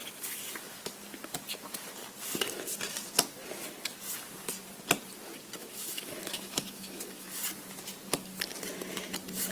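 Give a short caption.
Pokémon trading cards being laid out one at a time on a table: faint, irregular clicks and slides of card on card, with a few sharper snaps.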